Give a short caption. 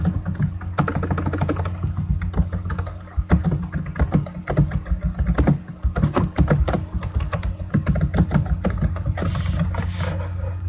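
Computer keyboard typing and clicking, irregular and dense, over a steady low electrical hum.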